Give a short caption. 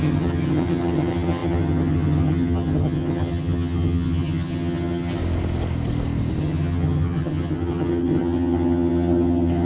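Dirt bike engine running under way, its pitch rising as the throttle opens and dropping back again several times.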